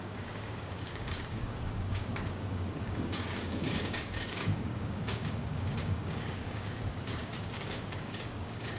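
Gusty storm wind rustling tree leaves in irregular bursts, busiest a few seconds in, over a steady low hum.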